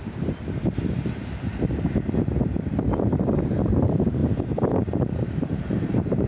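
Double-stack intermodal well cars of a freight train rolling past: steel wheels rumbling on the rails with many irregular clanks and rattles, growing louder about halfway in.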